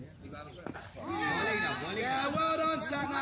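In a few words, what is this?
cricket bat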